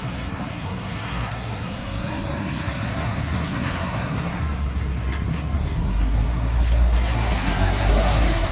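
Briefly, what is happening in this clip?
City buses driving past and pulling in to a stop.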